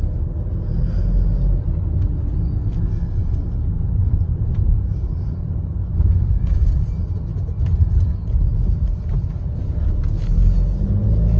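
A car being driven: a steady low rumble of engine and road noise.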